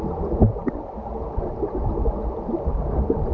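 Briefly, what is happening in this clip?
Muffled rushing and gurgling of river water heard through an action camera's waterproof housing held underwater.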